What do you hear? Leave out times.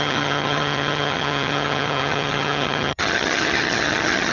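Long-tail boat engine running steadily while the boat is under way, a constant drone.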